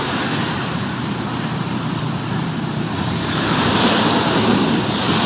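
Rough storm surf breaking and washing up the shore in a continuous rushing, swelling louder as a bigger wave comes in about three and a half seconds in.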